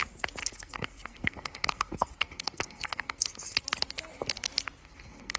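A praying mantis chewing through a grasshopper, heard as a quick, irregular string of crisp crunching clicks from its jaws biting through the insect's shell.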